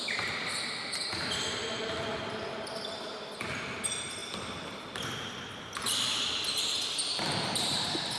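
Sounds of a basketball game on an indoor court: the ball bouncing on the hardwood, short high squeaks of sneakers and players' voices calling out, getting louder about two-thirds of the way through.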